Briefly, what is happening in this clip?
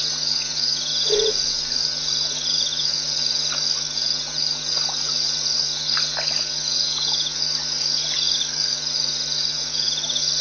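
Night chorus at a waterhole: insects trilling in a steady, rapidly pulsing high band.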